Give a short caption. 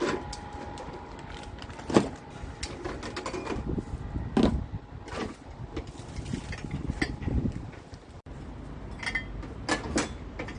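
Scattered knocks and clatter of plastic basins, a packet and a lid being handled and moved around.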